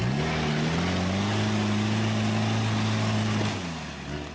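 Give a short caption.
UAZ off-roader on 37-inch Bogger mud tyres revving hard, the engine pitch rising and falling again and again as the wheels spin and throw mud.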